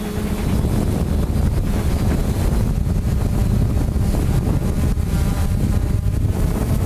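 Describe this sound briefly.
Multirotor drone's motors and propellers running, heard through the drone's own onboard camera: a loud steady hum with wind rushing on the microphone, its pitch wavering a little now and then.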